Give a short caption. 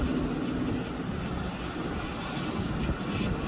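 Car engine running on a film soundtrack, heard through a TV speaker.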